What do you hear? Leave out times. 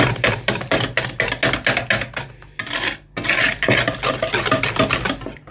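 Wire balloon whisk beating eggs and sugar in a white ceramic bowl.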